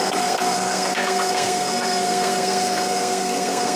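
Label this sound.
sheet metal panel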